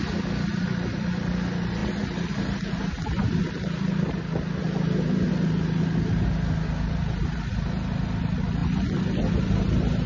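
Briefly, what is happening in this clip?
Piaggio MP3 three-wheeled scooter's single-cylinder engine running steadily under way, its pitch shifting only slightly as the ride goes on.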